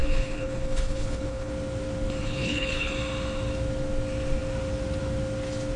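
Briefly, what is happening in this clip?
A steady drone of two held pitches, one higher and one lower, sounding faintly under a low rumble.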